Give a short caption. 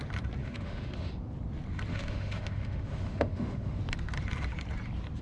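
Wind rumbling on the microphone over water lapping against a plastic kayak hull.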